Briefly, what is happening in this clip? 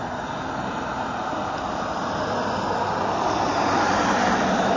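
Road traffic: cars driving over a railroad crossing.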